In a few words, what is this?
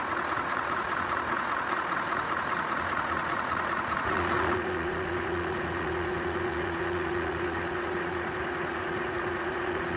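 truck engine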